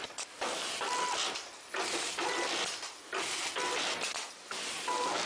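Powder-filling machine running through repeated dosing cycles, a burst of mechanical noise a little more than once a second, with a short beep on several of the cycles.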